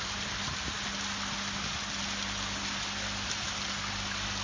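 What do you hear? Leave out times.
Water cascading down a rock-garden waterfall and splashing into a pond, a steady rushing sound, with a steady low hum beneath it.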